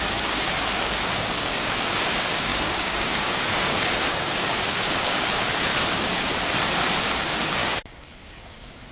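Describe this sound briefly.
Swollen creek in flood, fast floodwater rushing in a steady loud roar of moving water.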